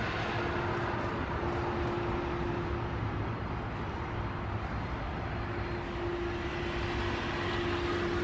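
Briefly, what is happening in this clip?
Jet engines of an Airbus KC-30A (A330-200 MRTT) tanker at take-off power as it rolls and climbs out: a steady rushing rumble with a low hum held through it.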